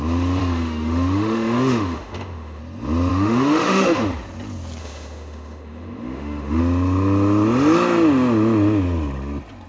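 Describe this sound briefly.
Can-Am Maverick X3 side-by-side's turbocharged three-cylinder engine being driven hard on sand.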